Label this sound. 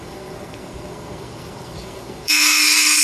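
rotary tool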